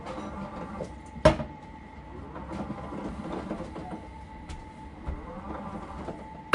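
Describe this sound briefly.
Cloth towel rubbing and wiping around a ceramic washbasin.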